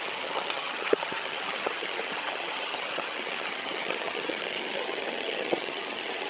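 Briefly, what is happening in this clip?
Steady rain falling on foliage, with sharp single drips landing now and then.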